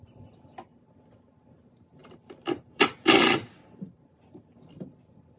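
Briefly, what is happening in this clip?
Handheld power drill driving screws into a wooden framing board in bursts.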